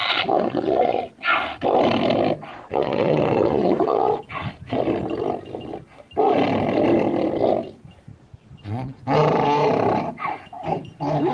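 Donkey braying: a string of long rasping hee-haw calls with short breaks between them and a brief pause about seven and a half seconds in before the braying starts again.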